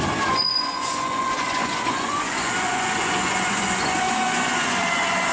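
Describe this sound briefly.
2010 DaDee Scorpion automated side-loader garbage truck at work: its engine runs with a steady high whine from the hydraulic pump while the arm lifts, dumps and lowers a cart.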